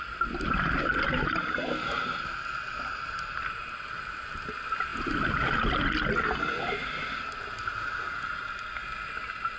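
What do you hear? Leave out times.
Scuba diver breathing through a regulator.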